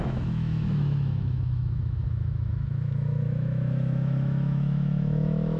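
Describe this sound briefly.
Riding a sport motorcycle.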